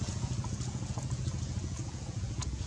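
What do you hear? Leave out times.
Crinkling and clicking of a clear plastic bottle as a young macaque grips and bites it: scattered crackles.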